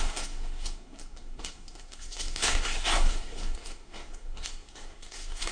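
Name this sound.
card pack wrapper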